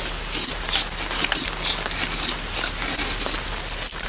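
Morakniv Kansbol knife blade shaving curls down a tough, long-dried pine stake to make feather sticks: repeated short scraping strokes of steel on wood.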